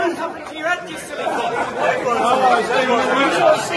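Several men talking over one another in a room: indistinct, overlapping chatter with no single clear voice.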